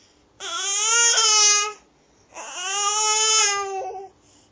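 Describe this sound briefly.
Baby fussing with complaining, drawn-out wails.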